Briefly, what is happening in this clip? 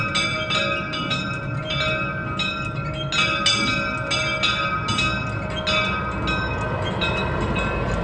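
Two swinging church bells, tuned to D-flat and E-flat, ringing together by hand in a full peal.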